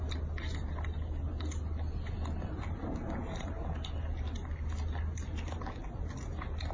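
Baby macaque biting and chewing a ripe strawberry close to the microphone: scattered small wet clicks of eating over a steady low hum.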